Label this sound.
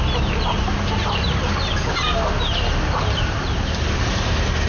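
bird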